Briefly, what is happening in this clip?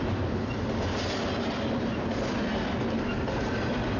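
BNSF double-stack intermodal freight train of container well cars rolling past: a steady rumble of steel wheels on rail with repeated clickety-clack from the wheels crossing rail joints.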